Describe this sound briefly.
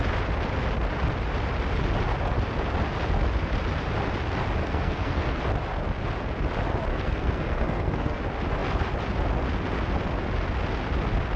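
Heavy wind noise on the microphone of a GoPro on a Yamaha R15 motorcycle riding at highway speed: a steady, loud rush with no distinct engine note.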